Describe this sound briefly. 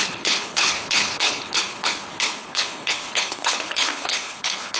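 Hollow plastic toy stacking rings knocked together by a baby.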